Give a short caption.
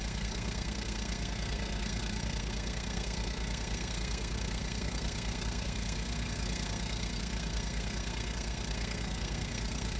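Excavator's diesel engine running steadily at an even pitch and level.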